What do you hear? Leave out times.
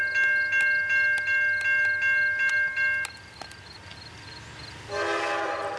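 CSX freight locomotive's multi-chime air horn.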